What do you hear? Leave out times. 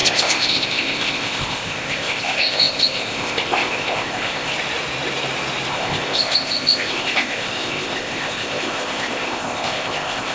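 A flock of European starlings chattering as one steady wash of sound.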